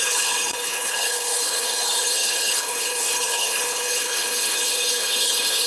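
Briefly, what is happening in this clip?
Table saw running with its blade ripping a wooden board.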